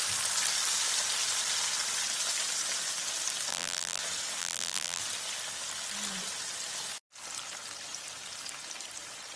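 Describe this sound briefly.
Loud sizzling of chilli-marinated small pallathi fish as they go into hot oil and fry in a pan.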